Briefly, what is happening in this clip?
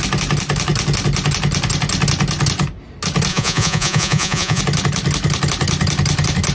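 1956 Underwood Universal portable typewriter.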